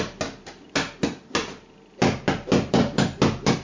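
A short, thin cane whipped from the wrist, each stroke a sharp swish ending in a smack: a few spaced strokes, then a fast run of about eight strokes at some four to five a second.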